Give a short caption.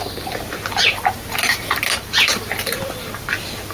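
Dutch Shepherd dog eating bread off the ground.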